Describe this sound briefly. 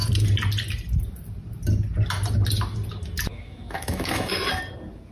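Splashing and dripping water, broken up by scattered clicks and knocks.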